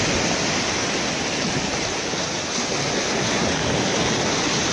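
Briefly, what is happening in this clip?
Small sea waves breaking and washing up a sandy shore: a steady, even hiss of surf.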